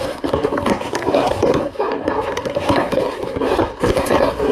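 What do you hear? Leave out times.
Cardboard toy box being opened by hand and a clear plastic blister tray slid out of it: irregular crinkling of thin plastic with scattered clicks and taps of cardboard.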